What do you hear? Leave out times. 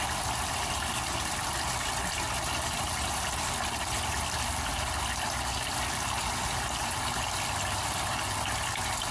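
Small garden waterfall: water pouring steadily from a spout over stones into a shallow stream, an even splashing trickle, with a low rumble underneath.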